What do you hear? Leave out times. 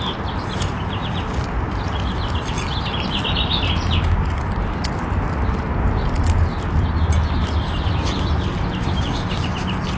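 Birds chirping in short repeated trills over many small clicks from a squirrel eating seeds at a feeder.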